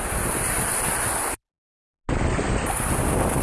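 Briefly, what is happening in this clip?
Shallow surf washing in, with wind buffeting the microphone.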